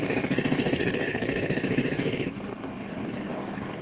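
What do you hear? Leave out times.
Engine of a small motorised fishing boat running steadily under way with a fast, even beat.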